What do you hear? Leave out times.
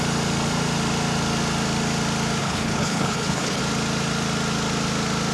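Small OHV gas engine running steadily, belt-driving the new full-chisel chain of a homemade chainsaw mill as it rips through a poplar log.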